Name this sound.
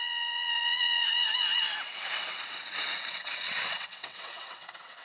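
human voice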